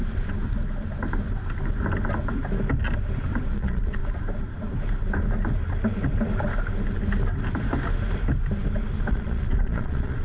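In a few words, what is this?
wind and water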